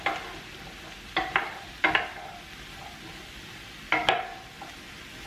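Wooden spoon stirring diced sweet potatoes in a skillet of hot olive oil. A steady frying sizzle runs under sharp knocks of the spoon against the pan, which come mostly in quick pairs every second or two.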